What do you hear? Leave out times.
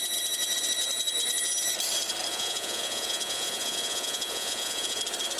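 Bandsaw cutting through a thick laminated wood block: a steady high-pitched whine with overtones over the hiss of the cut.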